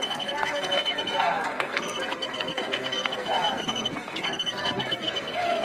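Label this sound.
timing system beep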